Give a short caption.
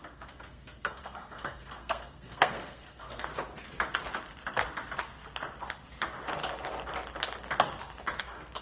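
Table tennis multiball drill.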